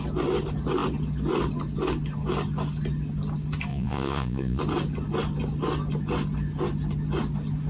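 Close-up chewing of crunchy Nestlé Gold Honey Flakes corn flakes: crisp crunches about two a second, then quicker, softer ones from about four and a half seconds in. A steady low hum runs underneath.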